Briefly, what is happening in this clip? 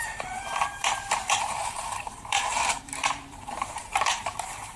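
A rooster crowing faintly, mixed with sharp clicks and knocks of plastic toy vehicles being handled on a tiled floor.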